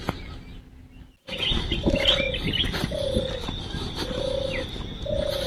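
A short low hooting animal call, repeated about once a second, over a steady high-pitched whine. Both start after a brief near-silent gap early on.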